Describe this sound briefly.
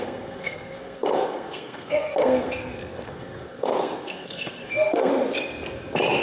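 Tennis rally in a large indoor hall.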